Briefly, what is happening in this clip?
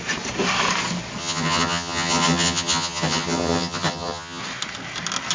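Bundled control-panel wires and crimp terminals being grabbed and wiggled by hand to feel for a loose connection: irregular rustling with light clicks and rattles.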